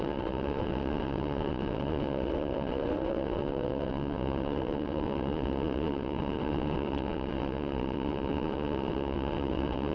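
Steady, loud hum inside a car cabin: the car's engine idling with the air-conditioning blower running. A short rising pitched sound comes through about one and a half seconds in.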